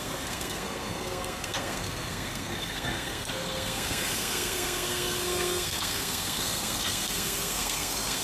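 Steady hiss of railway depot ambience under a locomotive, with a few sharp metallic clicks: one about one and a half seconds in and the loudest near the end.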